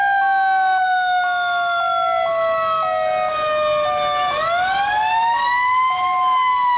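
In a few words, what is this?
siren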